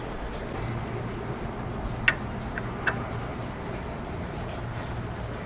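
A few light clicks of metal high-pressure fuel pump parts being handled and fitted together, the clearest about two seconds in, over a steady low hum.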